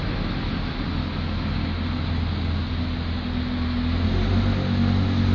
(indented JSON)
{
  "title": "南寮村, Lüdao Township - Sitting on the banks",
  "date": "2014-10-30 18:55:00",
  "description": "Sitting on the banks, Traffic Sound, Sound of the waves",
  "latitude": "22.67",
  "longitude": "121.47",
  "altitude": "7",
  "timezone": "Asia/Taipei"
}